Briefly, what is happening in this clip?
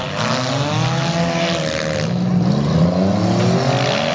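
Several demolition derby cars' engines revving at once, their pitches rising and falling against each other as the cars manoeuvre and spin their tyres on the grass.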